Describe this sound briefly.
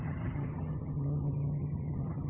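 Steady low rumble of distant vehicle engines.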